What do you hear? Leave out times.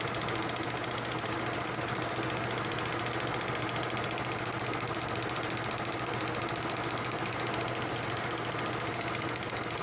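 16mm film projector running: a steady mechanical whir with a fast, even clatter from the film transport.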